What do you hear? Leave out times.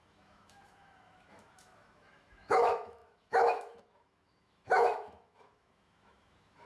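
Golden retriever barking: about eleven short, loud barks, mostly in quick pairs.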